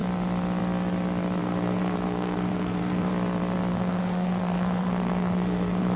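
Steady electrical hum with many overtones, unchanging in pitch and level.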